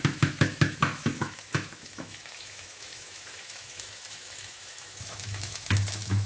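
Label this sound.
frying onions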